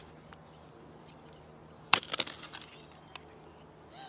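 Garden spade digging into crumbly, slightly stony soil: a sharp crunch about two seconds in, followed by a brief run of smaller crunches as the blade works through the earth.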